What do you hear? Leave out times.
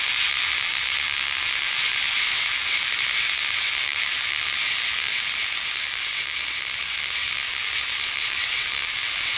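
Steam locomotive hissing as steam blasts out from its open cylinder cocks while it starts to move, a steady rushing hiss with no chuffing beat.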